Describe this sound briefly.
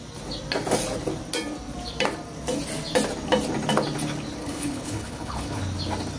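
Wooden spatula stirring chicken and pork pieces in a nonstick pot, with irregular knocks and scrapes against the pot over a light sizzle of the simmering adobo sauce.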